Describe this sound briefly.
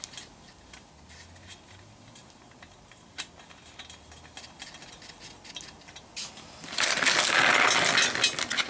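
Stainless steel wheel spokes clicking and jingling against each other and the hub and rim while being laced.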